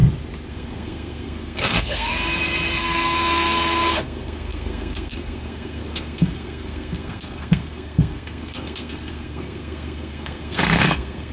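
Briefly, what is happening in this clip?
Cordless drill-driver running in short bursts on the fan motor's screws.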